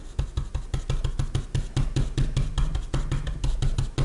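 Stencil brush pouncing paint through a plastic stencil onto a small wooden sign: quick, fairly even tapping, several dabs a second.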